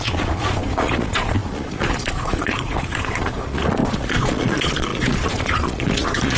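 Fingers mixing rice and crumbling crisp fried beguni on a banana leaf, close to the microphone: irregular sharp crunchy clicks, a few louder than the rest.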